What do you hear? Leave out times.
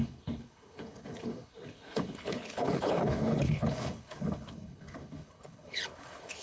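A wire-mesh fish trap being hauled out of the lake into a rowboat: water splashing and running off the mesh, with knocks and thumps of the trap and hands against the boat's hull.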